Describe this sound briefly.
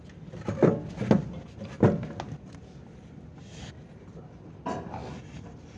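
A few sharp knocks and clatters over steady room noise.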